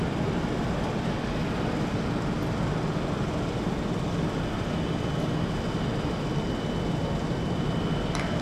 Berlin Ostbahnhof, platform - Berlin Ostbahnhof, survey point, platform 6
sunday, 20.07.2008, 2:30pm
station ambience, microfon on a survey point right on the platform.